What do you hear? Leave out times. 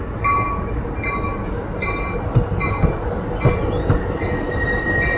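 Amtrak bilevel passenger train passing through the station.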